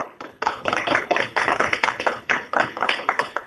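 Audience applauding: a few scattered claps at first, filling out into steady clapping about half a second in.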